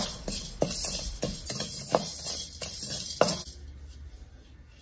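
A wooden spatula scrapes and taps against a metal kadai as cumin seeds and black peppercorns are stirred in dry-roasting, with the seeds rattling across the pan. There are about nine irregular strokes, and they stop about three and a half seconds in.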